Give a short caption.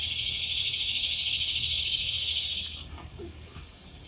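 A few footsteps on the trail.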